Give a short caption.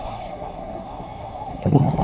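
Scuba diver breathing through a demand regulator underwater.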